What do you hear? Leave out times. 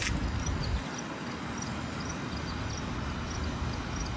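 Outdoor summer garden ambience.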